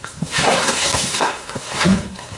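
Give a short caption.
Camera handling noise: rustling and light knocks as the camera is picked up and repositioned.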